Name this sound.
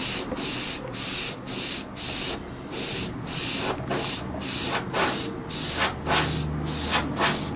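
airbrush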